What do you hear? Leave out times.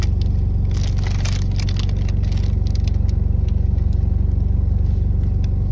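A steady low mechanical hum with a slight regular pulsing and a few faint light clicks.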